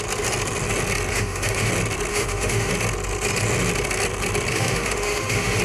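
Electromechanical flap-digit display from a totalisator board running: a steady mechanical whir with light clattering as its flaps turn over to change the digit.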